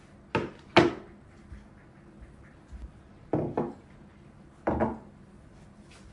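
Four knocks and clatters of things being set down on hard kitchen surfaces: two sharp clacks about half a second in, the second the loudest, then two duller double knocks a few seconds later.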